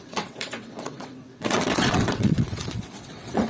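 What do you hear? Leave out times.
Handling noise and footsteps as someone steps out through a door onto a paved patio: scattered clicks, taps and knocks.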